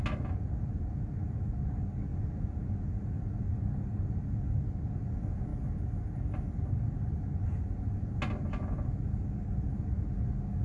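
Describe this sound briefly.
Steady low rumble and machinery hum of a container ship under way at sea, with a constant drone held underneath.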